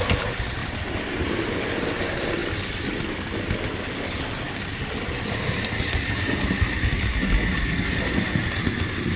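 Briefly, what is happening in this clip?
Model railway train running along the track, heard from a camera riding on the train: a steady rumble and clatter of wheels on rail, with a high whine that comes and goes.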